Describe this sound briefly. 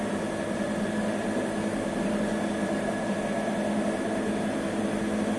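Steady hum of running bakery machinery, with several steady tones held over a broad noise that does not change.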